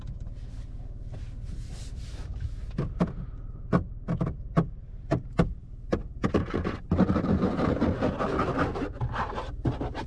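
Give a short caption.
Hands knocking and rubbing on the interior door trim of a Mitsubishi Space Star: a run of sharp taps and a scraping rub over a low idling rumble.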